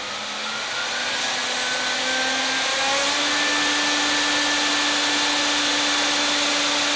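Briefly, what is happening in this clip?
3D-printed electric centrifugal-compressor turboshaft driving counter-rotating propellers through a gearbox, spooling up with a rising whine and rush of air, running steady at full power.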